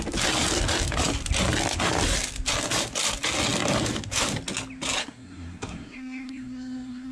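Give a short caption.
Hands raking and pushing small pebbles of washed sapphire gravel across a metal sorting table: a busy scraping rattle of stones on sheet metal with many small clicks.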